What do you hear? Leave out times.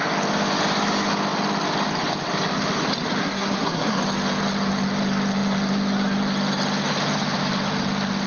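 Rolls-Royce Meteor V12 tank engine running on a test stand.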